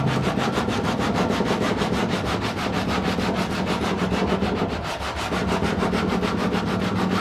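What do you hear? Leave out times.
Hand-sanding with sandpaper along the chamfered edge of a cambará hardwood table leg, in rapid back-and-forth strokes. The sanding clears the splintered edge left by planing.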